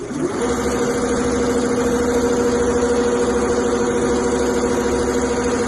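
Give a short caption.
Two-head CNC leather sewing machine: a knock.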